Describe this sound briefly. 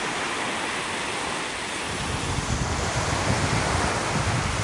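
Small waves breaking and washing up onto a sandy beach: a steady wash of surf.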